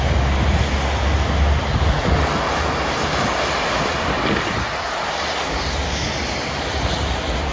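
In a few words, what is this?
wind noise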